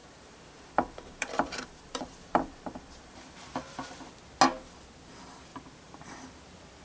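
A scattered run of light taps and knocks, the loudest about four and a half seconds in, as a baked milk-bread loaf is handled and set down on a metal wire cooling rack on a wooden board.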